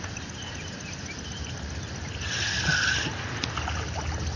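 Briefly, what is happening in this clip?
Hooked grass carp splashing and thrashing at the water's surface while being played on a fishing line: irregular splashes and sloshing, several separate surges.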